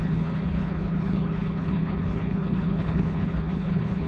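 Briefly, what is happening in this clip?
Airbus A320's IAE V2500 turbofan engines at idle, heard inside the cabin beside the wing: a steady low drone with a humming tone, as the airliner lines up on the runway and holds before the takeoff roll.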